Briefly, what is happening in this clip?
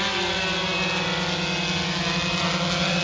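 GoPro Karma quadcopter's propellers and motors running with a steady, even-pitched buzz as it hovers low and sets down.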